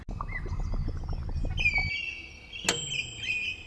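Birds chirping and twittering in high, wavering calls, with a run of faint light clicks before them and a sharp click about three seconds in.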